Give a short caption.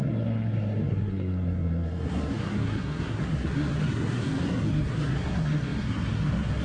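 Toyota Landcruiser 79 series engine working hard up a muddy hill climb, its note rising and falling with the throttle.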